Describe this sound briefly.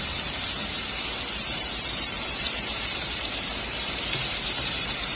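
Salmon and meat sizzling steadily on a hot tabletop grill plate, a continuous high hiss.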